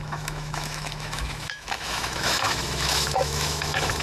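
Dry oak leaves and twigs rustling and crackling as a climber moves through the tree's canopy, with two sharp knocks, one near the middle and a louder one near the end. A steady low hum runs underneath.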